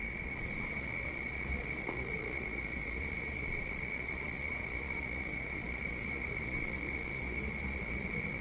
CILAOS Réunion - 20200211 1936-2010 CILAOS
20200211_19H36 À 20H10_CILAOS
CHANTS DES GRILLONS DÉBUT DE NUIT D'ÉTÉ
Saint-Pierre, La Réunion, France, 11 February 2020, 19:36